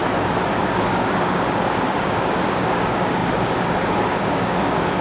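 Electric fan running: a steady, even whoosh with no other events.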